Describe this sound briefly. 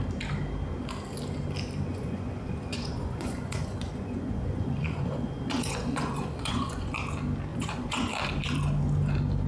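A person chewing and biting into crispy fried chicken.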